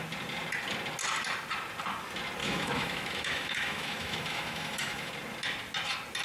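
Steel cable railing hardware being tightened by hand at a steel post: irregular small metallic clicks and ticks.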